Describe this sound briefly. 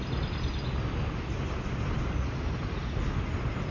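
Steady low rumble of wind and road noise on a moving camera.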